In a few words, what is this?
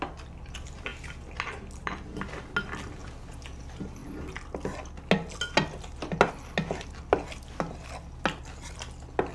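cutlery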